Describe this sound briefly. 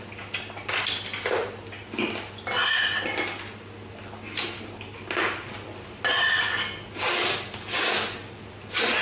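Metal spoons clinking and scraping on ceramic plates of soup during a meal, in short irregular knocks, some ringing briefly.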